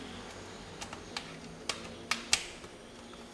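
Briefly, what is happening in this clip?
Sharp clicks and taps of hands handling a laptop's plastic base.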